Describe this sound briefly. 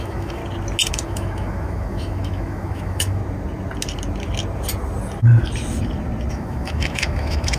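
Small plastic clicks and taps of hands working on a Shimano handlebar shifter, fitting its cable-window cover.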